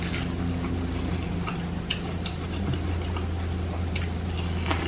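Corn on the cob being bitten and chewed close to the microphone: scattered faint, irregular crunchy clicks from the kernels and mouth, over a steady low hum.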